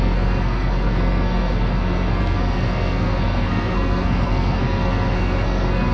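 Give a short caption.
Tractor engine running steadily while pulling a Claydon Hybrid seed drill, heard from inside the cab.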